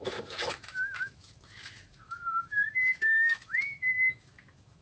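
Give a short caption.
A man whistling a wandering tune in two phrases, over light clicks and taps of a screwdriver and small computer parts being handled.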